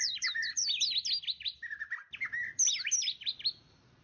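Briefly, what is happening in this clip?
Several small songbirds singing and chirping.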